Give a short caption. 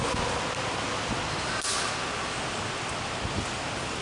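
Steady background hiss and murmur of a busy aquarium viewing area.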